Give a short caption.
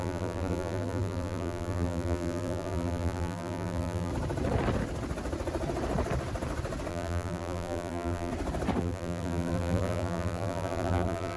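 Robinson R44 helicopter coming in to land and hovering down onto a pad. Its main rotor beats rapidly over the steady drone of its six-cylinder piston engine, loud throughout.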